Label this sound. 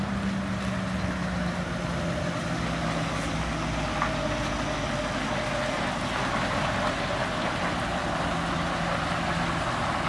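truck engine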